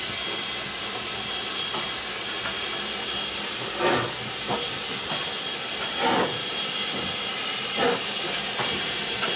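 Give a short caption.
Steam locomotive and train running close by.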